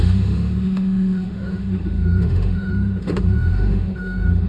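Forklift engine running loud and steady, with its backup alarm beeping evenly, a little under two beeps a second, from about a second in as the forklift reverses. A single sharp knock a little past the middle.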